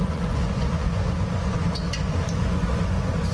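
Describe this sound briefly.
Battered cempedak pieces frying in hot oil in a wok, a steady sizzle, with a few light spoon clinks, over a loud steady low rumble.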